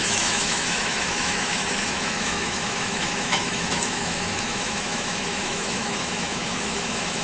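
Rice-flour murukku dough dropped into hot oil: the oil starts sizzling suddenly and keeps up a steady frying sizzle that eases slightly over the following seconds.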